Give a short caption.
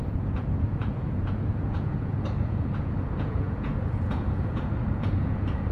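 Steady low rumble of city traffic.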